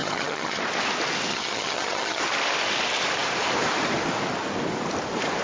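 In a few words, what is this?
waves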